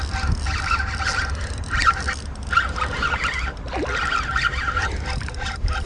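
Spinning reel's drag buzzing in short repeated bursts, about one a second, as a hooked fish pulls line, over a steady low rumble.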